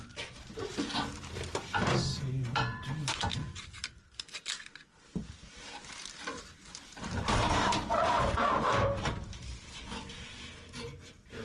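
A long sheet-metal bracket being handled and worked into a furnace cabinet: irregular scraping, rubbing and light metal knocks, with a louder stretch of clatter past the middle.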